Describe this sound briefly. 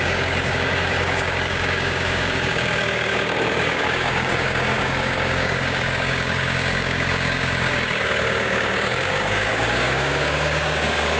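John Deere 4005 compact tractor's four-cylinder Yanmar diesel engine running steadily as the tractor drives on gravel.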